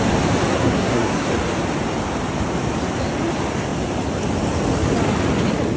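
Ocean surf washing onto the beach, a steady rushing that swells a little about four and a half seconds in, with wind buffeting the microphone.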